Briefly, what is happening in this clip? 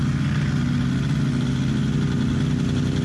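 Legal Eagle ultralight's four-stroke V-twin Generac engine running steadily during takeoff.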